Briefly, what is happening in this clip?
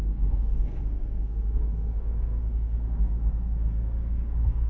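Steady low rumble of a moving vehicle's engine and road noise heard from inside the cabin.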